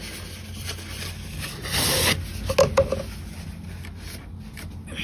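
Paper towel rubbing and rustling against the lawnmower engine around the oil fill neck, wiping up spilled oil. There is a louder burst of rubbing about two seconds in, then two sharp knocks in quick succession.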